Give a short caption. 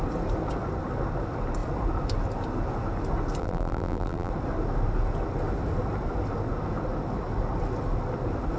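Steady low rumble of a car idling, heard inside the cabin.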